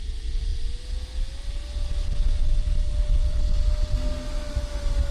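Electric motor and propeller of an FMS P-47 Thunderbolt RC model in flight, a steady whine whose pitch rises over the first couple of seconds, holds, then eases down near the end. A low rumble of wind on the microphone runs under it and is the loudest part.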